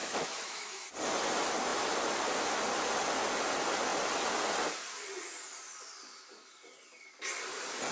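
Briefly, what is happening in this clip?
Angle grinder with a cutting disc grinding into a granite countertop along the edge of a sink cutout. The grinder cuts in and out.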